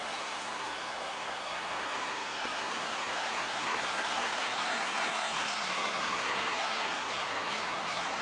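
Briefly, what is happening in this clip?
Dense city road traffic.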